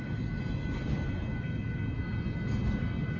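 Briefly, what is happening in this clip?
Union Pacific double-stack intermodal freight train rolling through a grade crossing.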